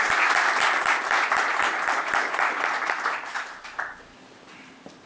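Audience applauding, with one set of claps close by at about four a second standing out; the applause fades out a little over three and a half seconds in.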